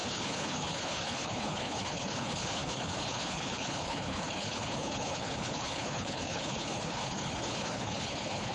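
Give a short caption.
Freight train of covered goods wagons rolling past close by: a steady loud rumble and clatter of steel wheels on the rails.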